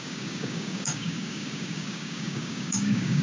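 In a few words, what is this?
computer mouse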